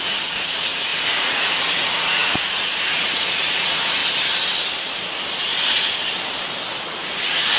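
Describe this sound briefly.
Water jet from a 3000 psi pressure washer spraying against plastic lawn chairs. It makes a continuous hiss that swells and fades as it goes.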